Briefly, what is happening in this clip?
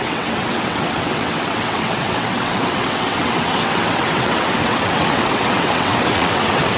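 A rocky forest stream rushing over stones and small cascades: a steady rush of water that grows gradually louder.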